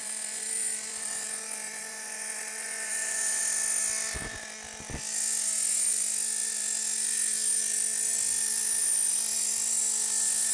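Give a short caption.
Nitro two-stroke glow engine of a Team Associated Nitro TC3 RC touring car, running at a steady idle.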